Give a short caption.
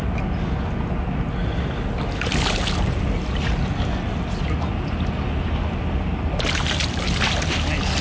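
Boat motor running steadily with a low hum.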